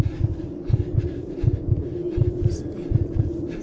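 Heartbeat-like double thumps, repeating a little faster than once a second, over a steady low hum.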